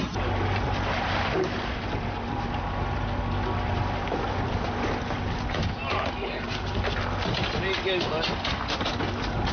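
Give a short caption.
Outboard engine running steadily at low trolling speed. Over it, a freshly gaffed yellowfin tuna thrashes on the fibreglass deck: scattered knocks.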